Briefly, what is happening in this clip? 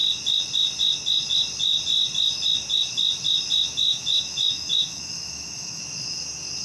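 Crickets chirping.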